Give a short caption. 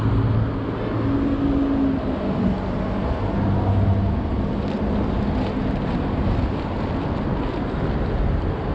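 Road traffic: passing cars' engines and tyres as a steady rumble.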